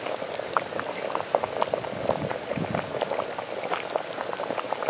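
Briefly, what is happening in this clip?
Pot of spicy fish curry boiling hard.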